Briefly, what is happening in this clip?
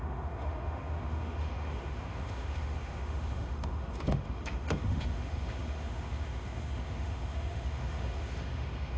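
Steady low rumble of a Chevrolet Silverado's 6.2-litre V8 idling, with a few sharp clicks.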